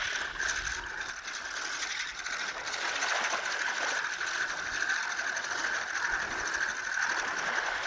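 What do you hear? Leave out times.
Spinning reel being cranked, its gears whirring and clicking steadily as line is wound in.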